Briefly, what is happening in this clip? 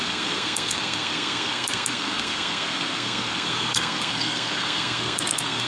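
Scattered, irregular keystrokes on a computer keyboard, typed in short runs, over a faint steady hiss.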